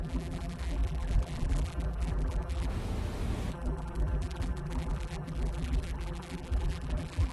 Niehl, Köln, Deutschland - pedestrian bridge, freighter passing
Köln Niehl, harbour area, on the pedestrian bridge. drones of a cargo ship passing nearby on the river Rhein.
(Sony PCM D50, DPA4060)